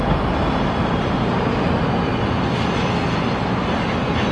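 EMD GP60 diesel locomotive's 16-cylinder 710 engine running as it pulls a string of boxcars along at low speed, a steady rumble of engine and rolling freight cars.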